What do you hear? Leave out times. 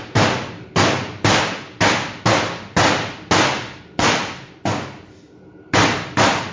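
Parts of a Kobalt cabinet being knocked into place by hand.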